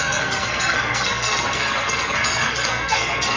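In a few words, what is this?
crossing bell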